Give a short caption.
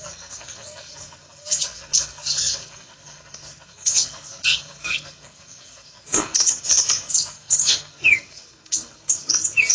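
Several caged songbirds kept as decoy callers singing and chirping together.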